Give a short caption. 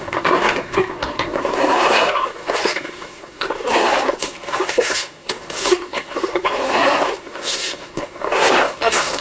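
Hands handling cardstock and a clear plastic case on a cutting mat: a run of soft rustles, scrapes, taps and clicks.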